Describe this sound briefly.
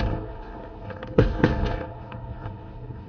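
A volley of about seven shotgun shots, loud and close, in uneven groups: one shot.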